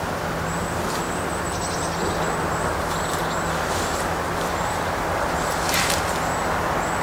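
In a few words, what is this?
bird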